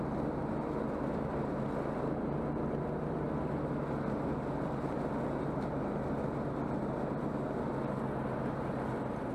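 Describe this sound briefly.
Snowmobile engine running steadily under way.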